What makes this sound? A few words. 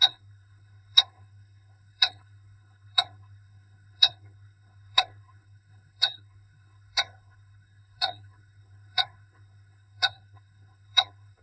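clock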